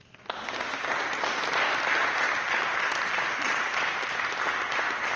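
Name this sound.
applause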